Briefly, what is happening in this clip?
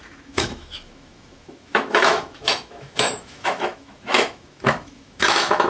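Clicks, taps and clinks of small metal parts being handled and set down on a lathe's cast-iron cross-slide: brackets, a square, screws and hex keys.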